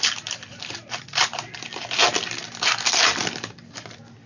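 Foil wrapper of a Panini Select trading-card pack crinkling and tearing as it is opened by hand, in a series of short rustling bursts, the loudest about three seconds in.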